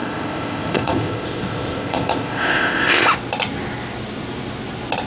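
Computer mouse clicking about once a second, each click a close double tick, as points of a lasso selection are placed in GIMP. A brief, louder rushing noise comes about three seconds in.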